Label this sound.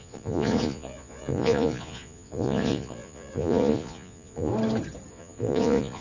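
washing machine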